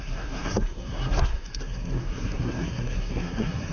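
Wind buffeting the microphone of a camera on a mountain bike descending a dirt trail, over the rumble of the tyres, with a few sharp rattles from the bike over bumps, about a second in and again shortly after.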